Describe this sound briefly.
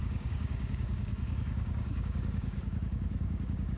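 Quad bike (ATV) engine running steadily under way, a low, even engine note with a fast pulsing that holds at one pitch throughout.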